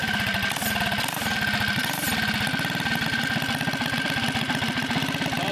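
Minibike's built 225cc single-cylinder engine catching right at the start and then idling steadily, with a thin high whine over the rapid firing.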